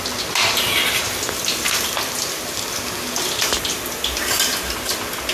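A few sharp clicks and taps, the loudest about half a second in, amid light scattered crackling, as freshly fried chicken nuggets are set down on paper towel.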